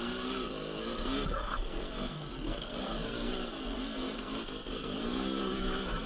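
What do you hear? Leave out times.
KTM 300 XC-W TPI two-stroke dirt bike engine revving up and down over and over under load.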